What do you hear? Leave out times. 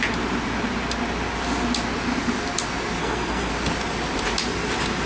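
A few small clicks as the back cover of a Wacom Cintiq Companion 2 tablet is pressed along its edge back onto the frame, its clips snapping into place, over a steady low hum.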